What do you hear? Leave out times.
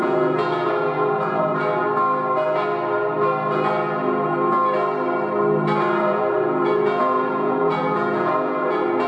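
Church bells cast by H. Rüetschi of Aarau in 1897 ringing together in a continuous peal, their strikes overlapping without a break.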